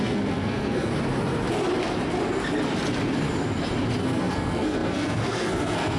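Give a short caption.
Container wagons of a freight train rolling past close by: a loud, steady rumble and clatter of wheels on the rails.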